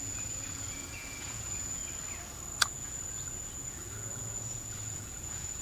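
Steady, high-pitched, unbroken insect trill. A single sharp click sounds about two and a half seconds in.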